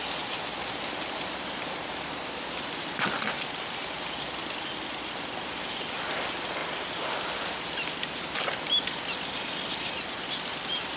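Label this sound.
outdoor ambience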